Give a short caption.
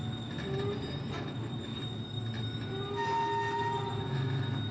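Double-stack container train's well cars rolling past with a steady low rumble and a continuous high-pitched wheel squeal.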